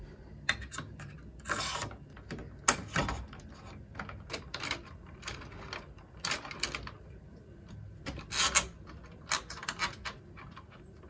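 Nuki universal euro lock cylinder being pushed into the door's lock case and handled with a screwdriver: irregular metal clicks and short scrapes, with a sharp click about two and a half seconds in.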